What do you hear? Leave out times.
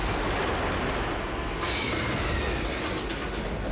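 A train running on the rails with a steady, dense noise.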